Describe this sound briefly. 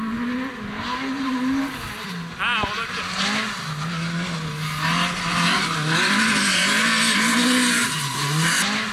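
Peugeot 208 R2 rally car's 1.6-litre four-cylinder engine revving hard, its pitch rising and falling again and again through gear changes, with gravel hissing under the tyres.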